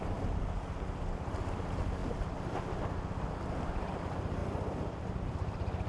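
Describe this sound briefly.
Powerboat engines running as boats pass through the inlet, over the wash of waves and surf, with wind buffeting the microphone.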